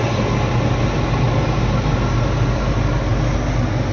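Solahart Atmos Air 230 heat pump water heater running just after start-up. Its fan and compressor give a steady low hum with even air noise.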